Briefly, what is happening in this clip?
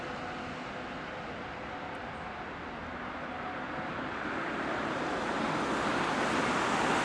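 Airbus A320 jet engines (CFM56) during landing.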